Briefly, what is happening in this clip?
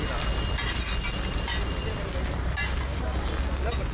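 Egg-coated paratha sizzling on a hot flat metal griddle, with a metal spatula scraping and clicking against the griddle now and then as the roll is flipped and pressed down.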